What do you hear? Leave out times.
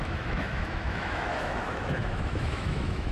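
Wind rumbling on the microphone over choppy water sloshing and splashing against a concrete wharf edge.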